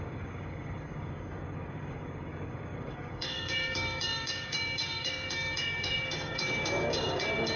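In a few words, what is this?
crossing bell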